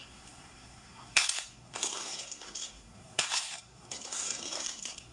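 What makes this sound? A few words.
shells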